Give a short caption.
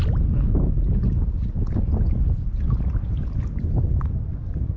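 Steady low rumble of wind on the microphone with water sloshing around a person wading in shallow sea water, broken by a few short sharp splashes.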